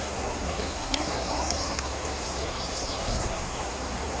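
A songbird singing a short phrase of quick up-and-down whistles, lasting about two seconds, over a steady background hiss. A couple of sharp clicks come just before it.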